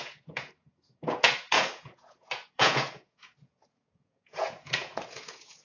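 Trading cards and their metal tin and plastic holders being handled on a counter: a series of short rustles and scrapes, with a longer stretch of rustling about four and a half seconds in.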